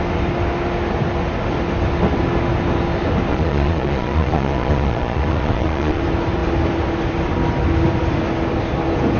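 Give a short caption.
Seibu 2000 series electric train running, heard from inside the car: a steady low rumble of wheels and running gear.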